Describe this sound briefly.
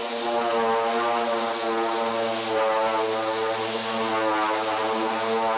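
Pneumatic dual-action (DA) sander running steadily on a bare-steel car hood, a steady whine with air hiss, sanded with light pressure to show up small dents as spots.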